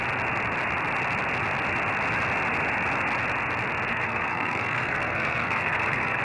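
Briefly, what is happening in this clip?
Steady shortwave static hiss from an AM receiver tuned to 15476 kHz: the station's signal is weak and buried in noise.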